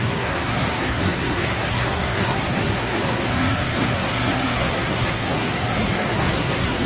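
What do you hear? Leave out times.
Imanpack Moonlight PBB horizontal flow-wrapping machine running as it wraps stacks of plastic plates in film.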